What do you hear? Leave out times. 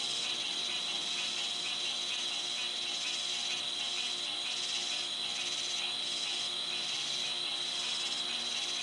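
Night insect chorus: a steady high-pitched trill that never stops.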